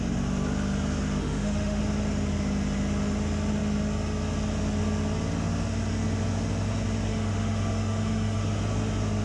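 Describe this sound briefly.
Snowmobile engine running at a steady speed.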